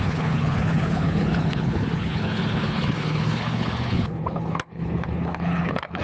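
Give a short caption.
1957 Chevrolet Bel Air's 283 cubic-inch V8 running through its dual exhaust as the car pulls away and drives past, over several spliced shots. The engine note rises and falls with the throttle, and drops out briefly at the cuts.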